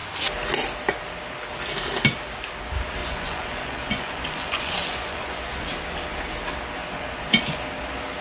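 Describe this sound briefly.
Knives and forks clinking and scraping on ceramic plates during a meal, in scattered separate clinks.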